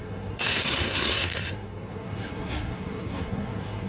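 Wire-feed welder crackling through a tack weld of about a second on a steel bracket, followed by a few faint short crackles.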